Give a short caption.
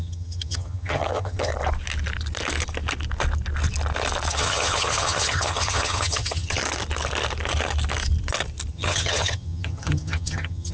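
Hard plastic lures being picked through in an open plastic lure box.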